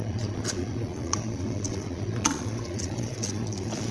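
Steady low hum made of several tones, with a few faint, scattered clicks.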